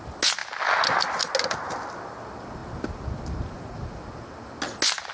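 Two shots from a scoped Savage bolt-action rifle, about four and a half seconds apart, each a sharp crack followed by about a second of clicks and clatter.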